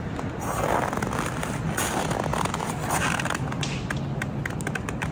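Handling noise: gloves and winter clothing scraping and rustling against the phone as it is tilted, then a run of sharp clicks, the loudest near the end.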